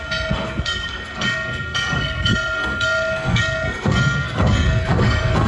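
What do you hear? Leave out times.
Norfolk & Western J-class 611 steam locomotive working past, its chime whistle sounding in blasts over rhythmic exhaust chuffs.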